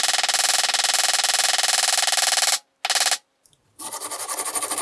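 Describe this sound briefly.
Small ball-peen hammer tapping rapidly on solid brass knife pins, peening them into place against a steel vise anvil; the run of taps stops in several short silent breaks.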